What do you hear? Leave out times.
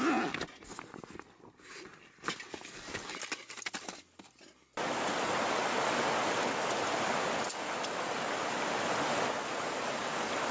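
A shallow creek rushing over rocks.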